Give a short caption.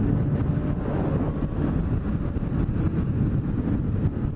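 Honda CB600F Hornet's inline-four engine running steadily at highway cruising speed, heard from the bike itself under a dense rush of wind and tyre noise.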